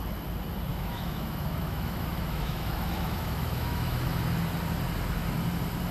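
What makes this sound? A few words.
ambient noise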